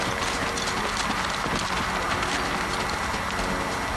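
A horse walking on a lead over dry pasture: light, irregular hoof steps over a steady hiss.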